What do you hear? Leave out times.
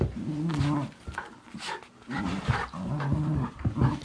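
Puppy play-growling in repeated short bouts while tugging and wrestling with a blanket.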